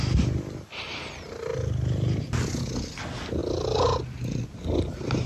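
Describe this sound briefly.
Domestic long-haired cat purring up close while being stroked.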